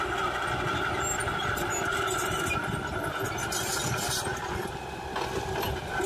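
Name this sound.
bulldozer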